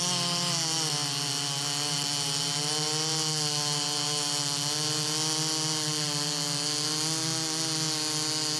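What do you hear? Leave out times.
Several chainsaws running flat out at once, ripping logs lengthwise in a post-rip race. The engines' pitch rises and sags as they bog in the cut and recover, with a few deeper dips along the way.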